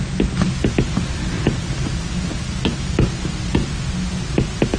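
Stylus tip tapping and clicking on a tablet's glass screen during handwriting: irregular light clicks, a few per second, one louder tap about three seconds in.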